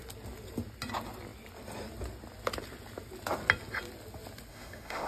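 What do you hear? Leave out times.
Pork and red onion sizzling in soy-sauce liquid in a nonstick frying pan, with scattered clicks and short scrapes of a spatula stirring the meat against the pan.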